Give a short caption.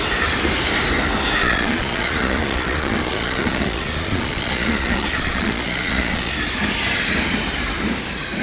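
A freight train hauled by an SNCF BB 27000-series electric locomotive passes close by, its wagons carrying lorry trailers.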